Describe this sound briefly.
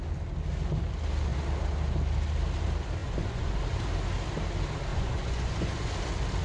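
Inside a Ford Freestar minivan driving through heavy rain: a steady low rumble of road and engine noise, with rain beating on the windshield and body.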